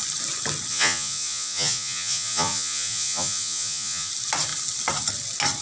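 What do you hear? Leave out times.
Garlic and red onion sizzling in hot fat in a stainless steel pan, with a metal ladle scraping and clinking against the pan as it stirs.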